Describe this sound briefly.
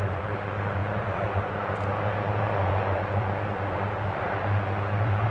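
Lockheed C-130J Super Hercules taxiing, its four Rolls-Royce AE 2100D3 turboprops with six-blade propellers running steadily.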